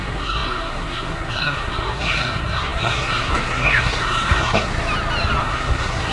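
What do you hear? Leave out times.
A large flock of birds calling, many short downward-slurred cries overlapping densely, fading in and growing louder.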